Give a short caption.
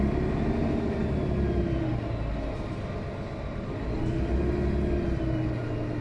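Mercedes-Benz Citaro O530G articulated bus's OM457hLA straight-six diesel engine and Voith automatic gearbox under way, heard from inside the passenger cabin. The engine note climbs and drops back several times as the gearbox shifts.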